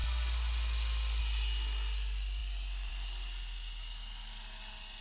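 Large T700-class radio-controlled helicopter in flight: a deep, steady rotor drone under a high-pitched motor and gear whine, growing gradually fainter.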